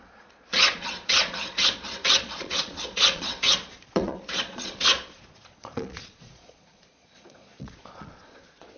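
Hand plane taking shavings off the edge of a wooden board to cut a bevel: a quick run of short cutting strokes, about three a second, for around four seconds, then a few fainter scrapes.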